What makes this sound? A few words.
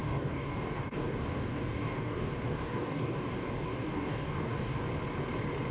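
fire truck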